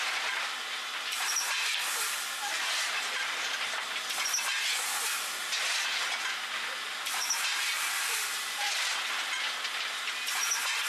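Steam hissing from the standing C61 20 steam locomotive: a steady hiss that swells about every three seconds.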